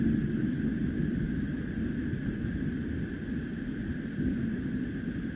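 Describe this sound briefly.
Thunder from a nearby storm.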